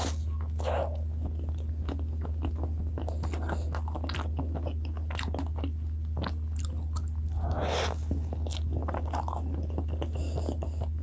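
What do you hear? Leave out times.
Close-miked mouth sounds of a person biting and chewing soft cream-filled bread: many sharp wet clicks and smacks, over a steady low hum.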